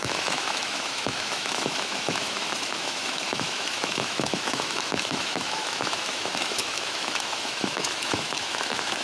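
Rain and water drops falling on leaves and branches in a forest canopy: a steady hiss with many irregular, sharp drop hits.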